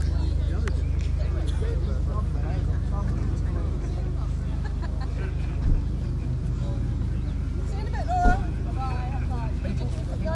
Hambleden, Henley-on-Thames, UK - Jaguar, Ferrari and Classic cars behind the pub.
The lovely hamlet of Hambledon in Oxfordshire played host today to a classic car meet in the recreation field behind the pub. There were Jaguars, Ferraris Aston Martins Triumphs and many more. I walked around the show ground with the Sony M10 and built in mics, it is unedited.